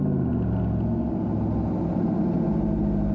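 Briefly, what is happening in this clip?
2014 Chevrolet Silverado pickup with a muffler-delete true dual exhaust, accelerating hard.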